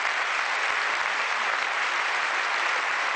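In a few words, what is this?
audience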